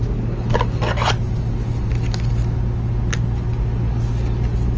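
A foil trading-card pack and cards being handled by hand, giving a few brief crinkles and clicks, mostly in the first half, over a steady low hum.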